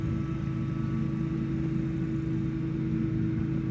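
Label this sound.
lawnmower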